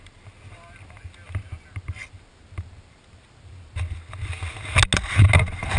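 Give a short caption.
Dirt bike engine idling with a steady low hum while the bike turns slowly on a dirt trail.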